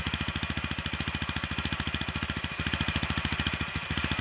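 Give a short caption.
TVS Apache RTR 160 4V's single-cylinder engine heard through its double-barrel exhaust: a rev dies away.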